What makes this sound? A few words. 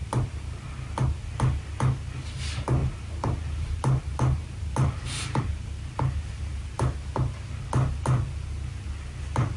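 stylus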